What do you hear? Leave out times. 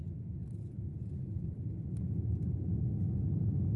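Jet airliner engines, heard from inside the cabin by the wing, as a steady low rumble.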